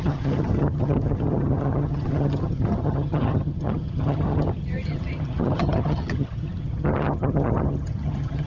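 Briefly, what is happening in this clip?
Wind buffeting the microphone in a loud, steady rumble that swells and eases with the gusts, over choppy water.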